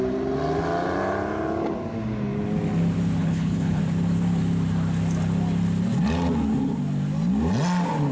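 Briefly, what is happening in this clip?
Ferrari F430's 4.3-litre V8 exhaust, loud.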